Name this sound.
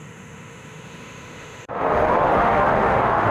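motorcycle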